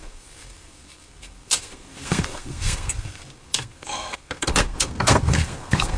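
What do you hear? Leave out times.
Irregular knocks, clicks and thumps of things being handled and moved about in a room.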